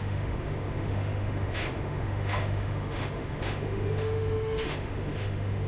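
A metal spoon scraping and pushing powdered fried gram and sugar through a stainless steel mesh sieve, in short strokes about two a second starting about one and a half seconds in, over a steady low hum.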